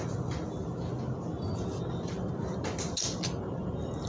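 Low steady room hum with a few faint clicks, and one sharper click about three seconds in.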